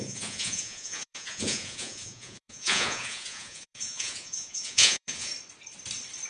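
Bathtub water sloshing and splashing in bursts as a ferret swims, with a puppy pawing at the tub side and making small dog sounds.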